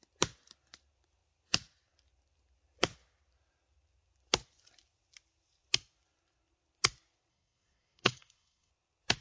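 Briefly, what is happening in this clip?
D2 steel Odenwolf W machete chopping into wood.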